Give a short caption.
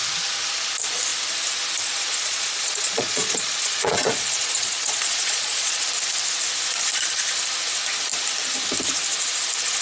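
Metal spoon clinking and scraping in a stainless steel mixing bowl while seasonings and olive oil are stirred together, with a few sharp knocks as the spoon and bottles hit the bowl or counter, over a steady faint hiss.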